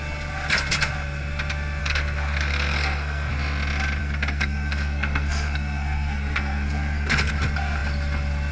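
Hydromak paving machine running steadily with a high whine over its engine hum, carrying a clamp-load of concrete pavers. Sharp metal clanks come about half a second in and again near the end.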